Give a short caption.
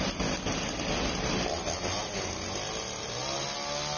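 Gasoline chainsaw cutting into a large trembesi (rain tree) log.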